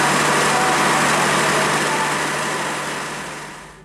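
Steady engine noise of a diesel passenger train standing at the platform: a low hum under a loud hiss. It fades out over the last second or so.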